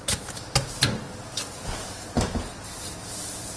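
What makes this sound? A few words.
handling clatter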